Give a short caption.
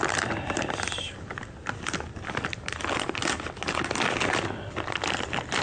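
Clear plastic parts bag crinkling and rustling as it is picked up and handled, in irregular bursts with short pauses.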